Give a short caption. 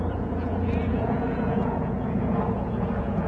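Indistinct voices of several people talking outdoors.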